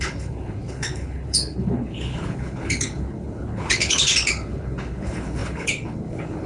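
A colony of lovebirds giving short, high-pitched squawks and chirps here and there, with a loud cluster of calls about halfway through.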